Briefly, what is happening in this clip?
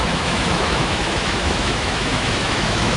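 Waterfall water pouring down right onto the microphone, a dense, loud rush.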